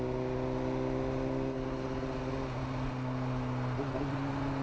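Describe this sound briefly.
BMW M 1000 R's inline-four through an Arrow titanium exhaust, cruising at steady revs, with wind rush.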